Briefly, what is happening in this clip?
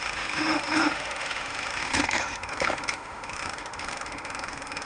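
Bicycle ride noise.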